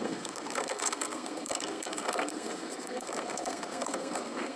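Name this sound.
hand tools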